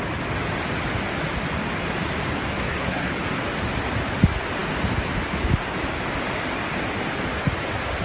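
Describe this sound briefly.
Whitewater rapids rushing steadily over granite boulders, a constant full hiss and roar of churning water.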